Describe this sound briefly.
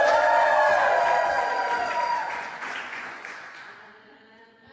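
A small crowd cheering and whooping, with clapping and laughter.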